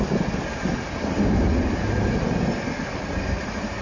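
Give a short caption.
Electric intercity passenger train passing at speed: a loud, steady rumble of coaches on the rails.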